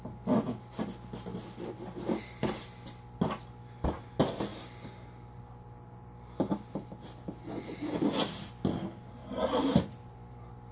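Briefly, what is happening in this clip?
A knife knocking and scraping on a tabletop as a ball of pasta dough is cut into pieces, with scattered knocks and handling sounds over a steady low hum.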